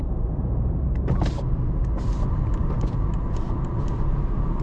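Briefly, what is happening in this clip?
A 2022 Audi A3 35 TFSI's 1.5-litre turbocharged four-cylinder engine and road noise heard from inside the cabin while driving: a steady low rumble, with a few sharp clicks.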